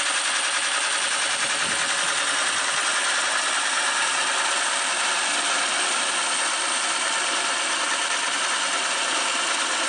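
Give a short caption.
Homemade remote-control reel lawn mower running loudly and steadily, its reel driven by CIM electric motors through an AndyMark gearbox and cutting grass.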